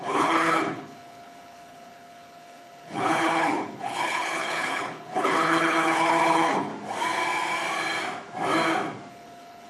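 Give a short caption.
Z-axis of an EMCO Turn 140 lathe, driven by a DMM DYN4 AC servo, making rapid moves at 295 inches per minute. Each move is a burst of servo and leadscrew whine whose pitch rises and falls.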